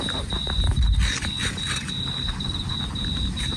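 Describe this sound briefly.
Two rabbits chewing and nibbling apple at close range: quick, soft crunching clicks. Behind them runs a steady high-pitched tone, and there are a few low thumps.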